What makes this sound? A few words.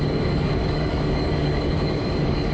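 drone motors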